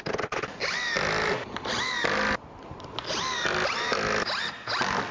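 Cordless impact driver driving screws through two stacked sheets of plywood. There are three runs: the first two each last about a second and a half, and a shorter one comes near the end. Each run rises in pitch as the motor spins up.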